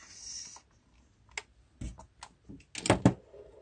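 Handling noise from a Sony WM-AF23 Walkman's plastic case as it is picked up and turned over in the hands: a brief rubbing at the start, then a series of light clicks and knocks, the loudest a pair about two and a half seconds in.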